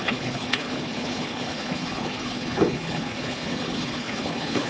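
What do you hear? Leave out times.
Scattered light metallic clinks and taps as an exhaust manifold and its bolts are handled and fitted against the cylinder head, over a steady background hum.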